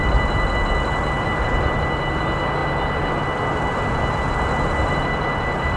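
Railway level crossing warning bell ringing continuously with a steady high chime, warning that a train is approaching, over a low background rumble.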